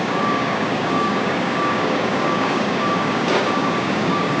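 A construction vehicle's reversing alarm beeping at an even pace, about one and a half beeps a second, over steady background noise, with one short, sharp sound about three and a half seconds in.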